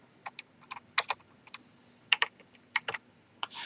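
Typing on a computer keyboard: about a dozen irregular keystrokes.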